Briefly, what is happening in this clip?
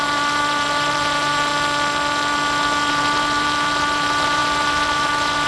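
Onboard sound of an FPV model aircraft's motor and propeller running steadily in flight: a high, even whine over a hiss of rushing air.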